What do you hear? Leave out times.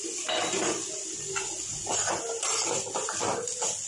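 A steel spoon clinking and scraping against a metal kadai as a dry mix of mint leaves and grated coconut is stirred.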